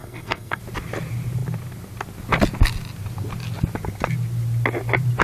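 Handling noise: scattered small clicks and knocks, with a sharper cluster about two seconds in and another near the end, over a low steady hum.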